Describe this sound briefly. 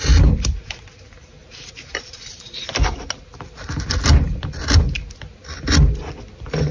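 Small hand carving tool cutting into basswood: short, irregular slicing cuts with pauses between them, mixed with soft knocks as the carving is turned in the hand.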